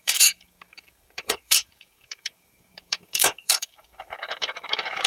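Thin metal strips clinking against each other and against 3D-printed plastic brackets as they are fitted together by hand: a string of sharp clicks, then a scraping slide starting about four seconds in.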